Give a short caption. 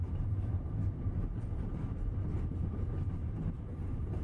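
Loaded container flat wagons of a long freight train rolling past, a loud, steady rumble of wheels on rail.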